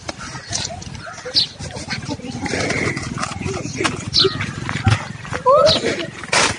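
Children's scattered wordless calls and squeals, imitating monkeys, with a couple of quick rising cries and a sharp knock about two-thirds of the way through.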